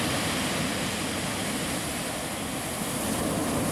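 Ocean surf breaking and washing up the beach: a steady rush of waves that swells slightly near the end.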